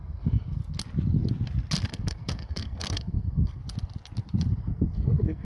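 Wind buffeting the microphone in an uneven low rumble, with a run of sharp clicks and rustles from about one and a half to three seconds in.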